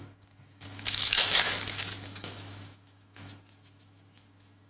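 A foil trading-card pack wrapper being torn open by hand, a crinkly rip lasting about a second and a half starting about a second in, with a brief faint rustle a couple of seconds later.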